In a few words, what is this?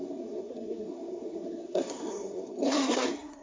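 pot lid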